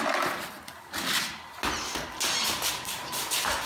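Hurried handling of cooking gear on a concrete floor: rustling and scraping, then three sharp knocks and clatters spaced irregularly through the last half.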